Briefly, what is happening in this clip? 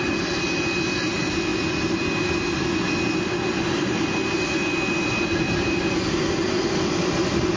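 Twin-engine business jet taxiing at low power: a steady jet-engine whine over a rumble, growing slightly louder as it comes closer.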